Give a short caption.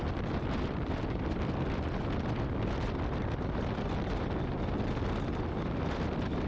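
Steady wind rush over the microphone of a Yamaha Ténéré 700 motorcycle riding at road speed, with the bike's running noise beneath it.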